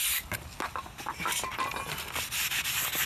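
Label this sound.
aerosol spray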